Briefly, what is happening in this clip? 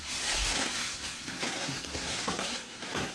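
Plastic air-cushion packing pillows crinkling and crackling as they are handled and lifted out of a cardboard box, in a dense run of sharp crackles.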